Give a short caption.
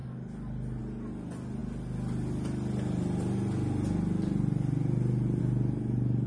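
A motor engine running steadily with a low hum.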